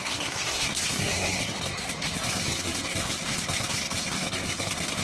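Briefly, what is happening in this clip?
A car engine running as the car drives off and travels on the road.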